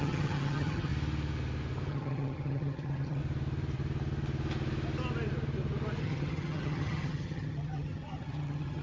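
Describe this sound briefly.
A race motorcycle's engine running steadily at idle on its paddock stand, with people talking over it.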